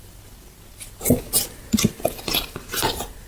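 Tarot cards being handled and gathered together in the hands: a run of soft card clicks and snaps that begins about a second in, after near silence.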